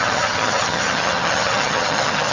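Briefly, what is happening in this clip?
Caterpillar D6C crawler dozer's diesel engine running under load while it pushes dirt with its blade.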